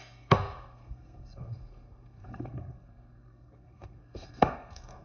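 A few sharp knocks and clatters of hard parts being handled on a wooden tabletop. The loudest comes about half a second in and another near the end, with softer handling noise between.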